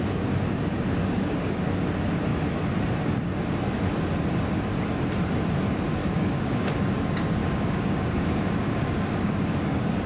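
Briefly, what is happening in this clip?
Steady low cabin rumble inside an Airbus A350-900 airliner on final approach, from its engines and airflow, with a faint steady whine above it.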